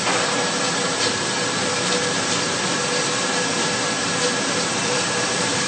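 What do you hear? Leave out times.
CNC milling machine slotting P20 steel with a 3/8-inch four-flute rougher-finisher end mill at about 1,477 rpm, full cutter width and 0.46 inch deep: a steady cutting and spindle drone under flood coolant, with a hiss.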